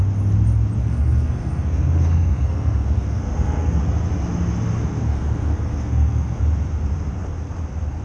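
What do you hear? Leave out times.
Low, steady engine rumble mixed with city street traffic.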